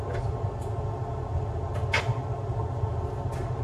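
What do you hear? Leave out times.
A steady low machine hum with scattered light clicks and taps of tools and parts handled on a workbench.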